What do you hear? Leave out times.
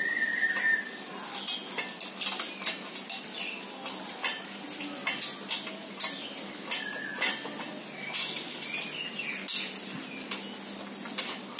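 Scattered metallic clinks and taps with plastic wrapping crinkling as a new two-stroke motorcycle exhaust silencer is handled and pushed onto its expansion chamber.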